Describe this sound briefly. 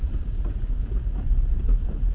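Car interior driving noise on a rain-soaked road: a steady low rumble with tyre hiss from the wet surface and rain ticking on the windshield as the wipers sweep.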